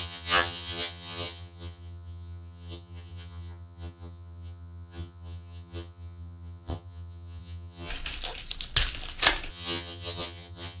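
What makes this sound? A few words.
card pack wrapper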